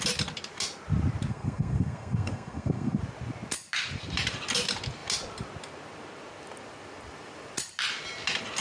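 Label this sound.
air rifle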